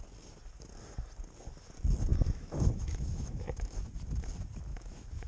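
Footsteps crunching through snow on a frozen lake, in a steady walking rhythm. From about one and a half seconds in, a louder low rumble of wind buffets the microphone.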